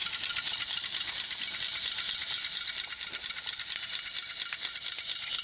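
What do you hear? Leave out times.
Hand-made 1-inch-scale live steam traction engine running on compressed air, giving a steady, rapid stream of exhaust beats.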